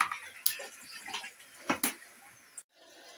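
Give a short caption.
A serving spoon scraping and clinking against metal cooking pots as food is dished out, with many irregular sharp clinks and short scrapes.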